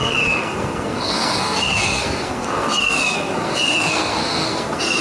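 A bird calling repeatedly, about once a second, each call short and falling in pitch.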